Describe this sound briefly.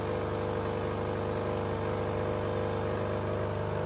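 Rancilio Silvia Pro espresso machine's pump running steadily against a blind filter during a backflush with a group-cleaning tablet.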